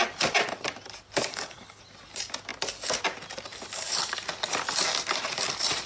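Plastic wrapping on a cardboard Pokémon card box being picked at and torn off: a run of sharp crackles and crinkles, then a longer tearing rip about three and a half seconds in.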